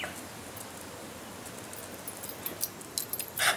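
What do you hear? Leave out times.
Shiba Inu dogs' claws ticking on concrete as they walk about.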